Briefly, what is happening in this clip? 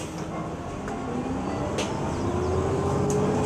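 Car engine heard from inside the cabin, getting louder as the car accelerates.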